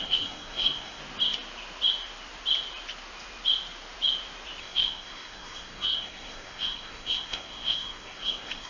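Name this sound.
bird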